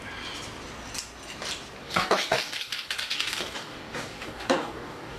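Light clicking and rattling of small objects being handled, mostly in a cluster around the middle, with a couple more near the end.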